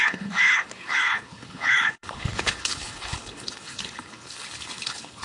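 A bird calls four times in quick succession. Then, after a cut about one and a half seconds in, water trickles and splashes as it is poured from a plastic can over a fire-singed whole country chicken while hands rub it clean on a stone slab.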